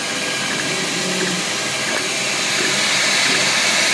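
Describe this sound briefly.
MakerBot Replicator 3D printer running.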